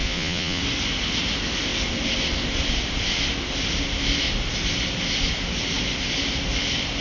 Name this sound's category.
Soundscapes > Urban